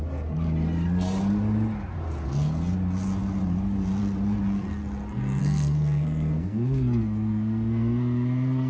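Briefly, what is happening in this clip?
BMW E46 drift car's engine held high in the revs for long stretches, the revs dropping and climbing back several times, with tyres squealing as the car slides.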